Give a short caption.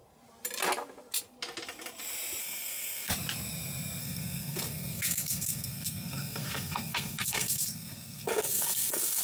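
Cooking sounds: utensils and dishes knocking and clinking in separate taps.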